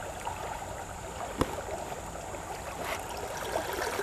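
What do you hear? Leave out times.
Creek water rushing and gurgling, heard through a camera held under the surface, with scattered sharp knocks.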